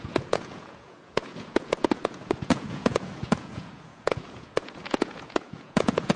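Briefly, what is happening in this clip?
Fireworks display.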